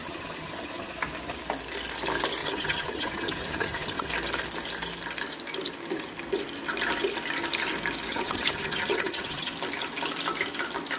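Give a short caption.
Chicken wings deep-frying in hot oil in a stainless steel saucepan: a steady sizzle that grows louder.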